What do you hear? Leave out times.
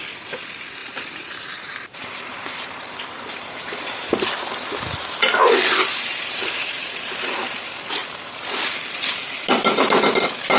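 A steel spoon stirring and scraping potatoes, peas and radish pods frying in oil in a metal pot, over a low steady sizzle.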